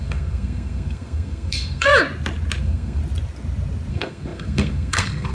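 Small plastic clip-on doll outfit pieces clicking against each other and tapping on a wooden tabletop as they are handled, in scattered sharp clicks over a low steady hum. A brief falling-pitched sound comes about one and a half seconds in and is the loudest moment.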